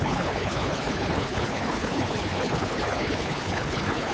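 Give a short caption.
Heavy rain falling steadily, an even hiss.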